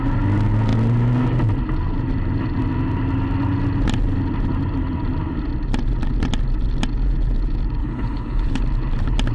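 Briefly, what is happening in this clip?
A few knocks and clicks close by.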